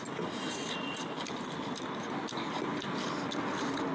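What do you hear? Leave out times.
Close-up eating sounds.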